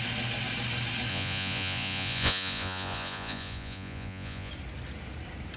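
Shooting-range target carrier's motor humming steadily as it runs the paper target back along the overhead track, then stopping with a single sharp knock about two seconds in. After that come scattered crackles and clicks of the paper target being handled.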